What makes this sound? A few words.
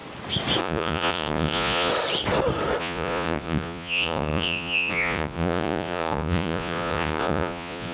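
bird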